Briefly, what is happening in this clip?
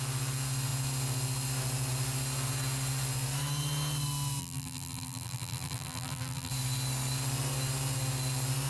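Multirotor drone's electric motors and propellers humming steadily as it hovers, heard loud from its own onboard camera. The pitch shifts slightly as the motors adjust to hold position.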